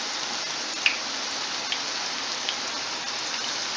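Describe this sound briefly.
Aloo tikki (potato patties) shallow-frying in oil in a nonstick frying pan: a soft, steady sizzle with scattered pops and crackles.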